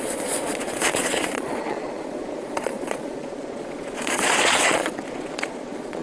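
Rustling or crinkling in two bursts, a short one about half a second in and a louder one about halfway through, with a few light clicks between them.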